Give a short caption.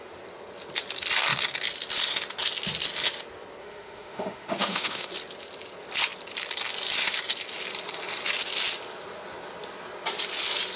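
Crinkling and rustling of plastic film as individually wrapped melting-cheese slices are peeled open, with scattered clicks and knocks.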